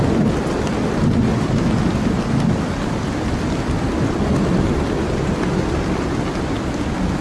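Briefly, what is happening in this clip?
Steady heavy rain hissing and pattering.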